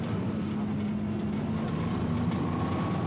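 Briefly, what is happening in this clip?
Type 94 Beach Minelayer's engine running steadily as the vehicle drives along, its note drifting gently up and down, with light rattling from the vehicle.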